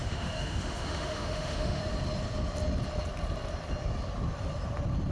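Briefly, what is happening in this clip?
Hi-rail pickup truck running along the railroad track, its steel rail wheels giving a steady ringing hum over a constant low rumble.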